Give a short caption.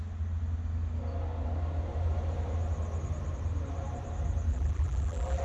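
A Norfolk Southern freight train's diesel locomotive approaching, its deep engine rumble growing steadily louder.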